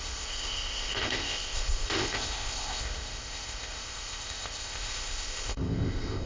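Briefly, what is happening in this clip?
Millet noodles sizzling in a hot metal pot as they are tossed and stirred with a spatula.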